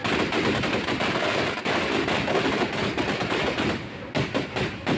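Firecrackers packed into a burning Ravana effigy going off in a rapid, unbroken string of sharp bangs and crackles, like machine-gun fire.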